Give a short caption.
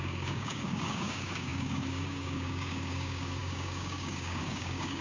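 Diesel engine of a JCB backhoe loader running steadily while its arm knocks down a brick wall, with a few scattered knocks and clatter of falling masonry.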